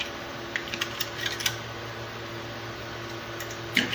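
A few light clicks of a spoon as a large spoonful of yogurt is scooped and dropped into a pot of onion water, with a sharper click near the end. A steady low hum runs underneath.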